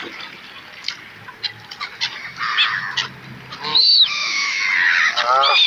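Pond birds calling around the feeding spot: scattered short calls, then a high arched call about three and a half seconds in and a louder call near the end.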